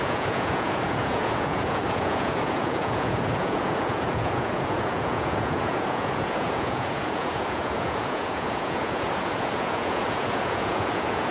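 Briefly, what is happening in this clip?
Small waves breaking and washing up a sandy beach in a steady rush of surf, with some wind on the microphone.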